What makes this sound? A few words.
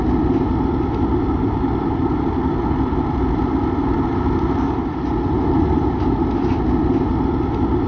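boat engine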